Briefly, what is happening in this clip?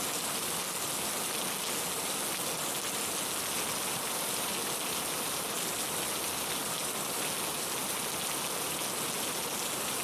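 Heavy rain falling steadily, an even hiss of many drops.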